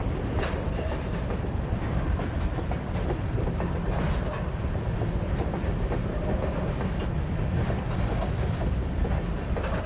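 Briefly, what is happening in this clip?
Loaded covered hopper cars of a freight train rolling steadily past at close range: a heavy rumble with wheels clacking over rail joints.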